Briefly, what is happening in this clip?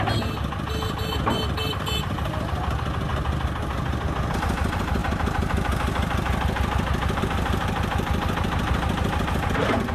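Diesel engines running steadily at idle, from a công nông farm truck and the Komatsu PC100 excavator loading sand into its bed. A few sharp knocks cut in.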